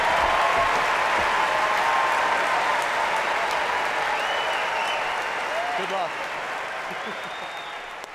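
Audience applauding and cheering after a live a cappella performance, with a few shouts and whoops over the clapping; the applause gradually grows quieter.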